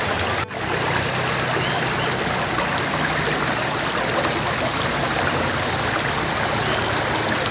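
Shallow river water running over and around rocks: a steady, even rushing, with a brief dropout about half a second in.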